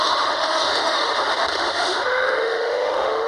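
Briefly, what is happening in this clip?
Car engine recordings played back through a phone's small speaker.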